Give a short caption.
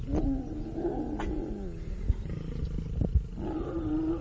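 Lions growling during mating, in two bouts.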